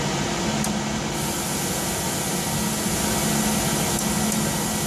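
Steady electrical hum and hiss from a control cabinet, with three short sharp clicks, one about a second in and two close together near the end. The clicks are typical of a switch being turned to trigger the inverter's S1 run input.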